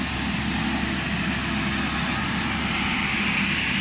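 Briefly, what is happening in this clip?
Steady machinery noise of a running PP/PE plastic recycling pelletizing line: a continuous hum under a strong hiss, slowly getting a little louder.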